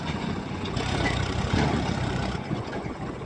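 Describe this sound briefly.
Tractor diesel engines running steadily.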